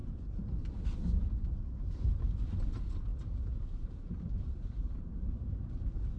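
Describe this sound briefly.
Honda Ridgeline pickup truck driving: a steady low rumble with scattered knocks and rattles.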